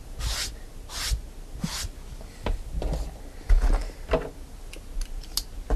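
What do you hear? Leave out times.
Plastic wrap and cardboard of a trading-card box rustling and tearing as the box is opened by hand, in a quick run of short scraping strokes. A few low thumps of the box on the table follow.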